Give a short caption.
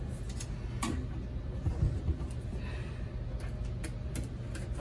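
Light clicks and taps of a hand screwdriver working the Torx cover screws and of hands handling the aluminium case of an HP 70427A module.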